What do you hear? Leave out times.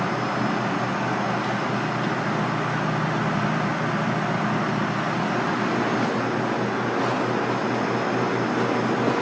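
Steady background hum of commercial kitchen machinery.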